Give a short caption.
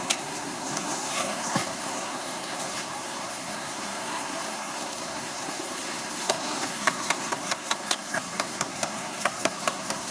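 Metal spatula scraping, stirring and chopping egg bhurji on a large flat iron griddle (tawa): rhythmic scraping and tapping of steel on iron over a steady background drone.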